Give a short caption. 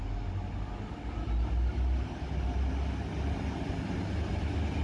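Class 175 diesel multiple unit approaching with its diesel engines rumbling.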